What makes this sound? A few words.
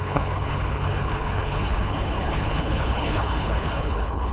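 motorcycle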